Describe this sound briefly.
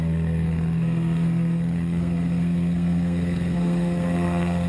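Piston engine and propeller of a small RV aerobatic airplane running steadily, heard inside the cockpit.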